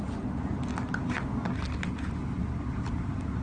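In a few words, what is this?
slime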